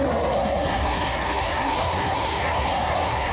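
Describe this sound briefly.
High-speed express passenger train passing at speed.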